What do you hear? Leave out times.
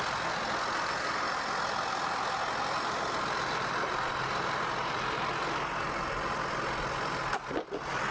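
John Deere 7810 tractor's diesel engine running steadily.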